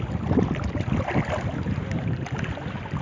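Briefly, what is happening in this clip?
Shallow water sloshing and lapping as a hand moves in it over stones, with gusts of wind buffeting the microphone.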